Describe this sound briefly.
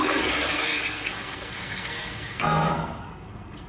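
Stainless steel toilet flushed from a wall push-button.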